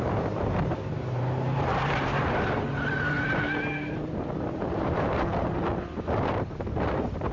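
Race cars' engines running through a corner, with a wavering tyre squeal for about a second, two and a half seconds in, as a car slides wide off the track onto the grass.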